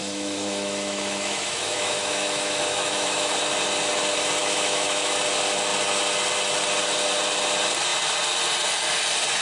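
Protect 950 XP fog cannon running flat out: a steady rushing hiss of fog blasting from its nozzle, with a hum underneath that drops away about seven and a half seconds in.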